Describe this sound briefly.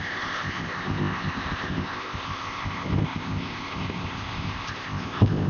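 Fire engine's diesel engine idling close by.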